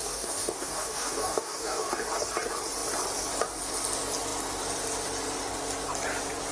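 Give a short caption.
Chopped garlic, onion and shallot sizzling gently in melted butter in a nonstick pan over low heat. A wooden spatula stirs them with scattered soft scrapes and taps against the pan.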